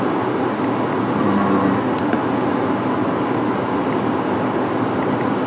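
Steady rush of a forced-air HVAC blower fan running, with a few faint clicks from a Nest Learning Thermostat (3rd gen) as its ring is turned and pressed through the menus.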